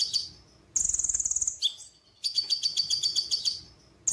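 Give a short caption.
Caged kolibri ninja (konin) sunbird singing its 'ngekek' chatter.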